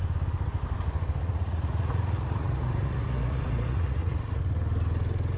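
Motorcycle engine running as the bike pulls away and rides along the road, a steady low rumble.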